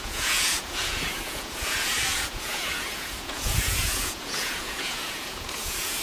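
Carbon fishing pole sliding through the hands as it is fed out, a rasping hiss that comes in pushes of about a second with short breaks between them. A dull low knock about three and a half seconds in.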